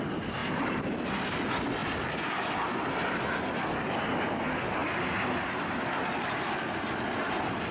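Red Arrows' BAE Hawk T1 jets passing in formation, a loud, steady rush of jet engine noise.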